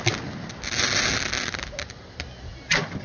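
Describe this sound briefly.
Consumer fireworks going off on the ground: an irregular string of sharp bangs and pops.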